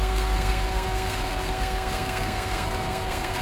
Estepona promenade, fountain
Estepona, sitting on pumping set between two fountains